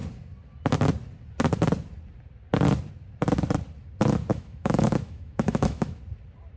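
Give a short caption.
Aerial fireworks shells bursting overhead in a daytime display.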